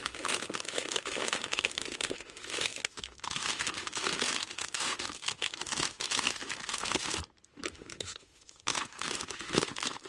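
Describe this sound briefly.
Plastic snack wrappers and the coated lining of a small drawstring bag crinkling and rustling as wrapped snacks are handled and packed into the bag, in bursts with brief pauses between them.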